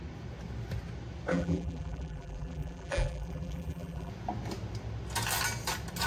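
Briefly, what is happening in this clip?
A spoon and glassware clinking on a kitchen counter while iced coffee is made. The clinks come singly and in small clusters.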